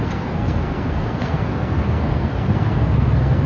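Steady outdoor background noise, heaviest in the low end, with a few faint clicks.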